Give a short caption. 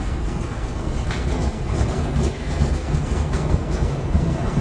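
Suburban HÉV train running along the line, a steady low rumble of the carriage on the rails with occasional faint clicks.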